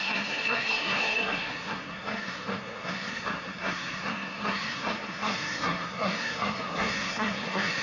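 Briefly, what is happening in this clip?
Steam locomotive pulling a train away.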